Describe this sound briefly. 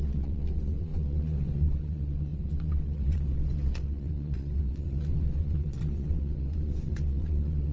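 Airliner cabin noise as the jet rolls along the ground after landing.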